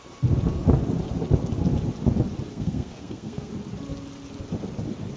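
A thunderclap breaks about half a second in and rolls on, slowly fading over the next few seconds, over a steady patter of rain.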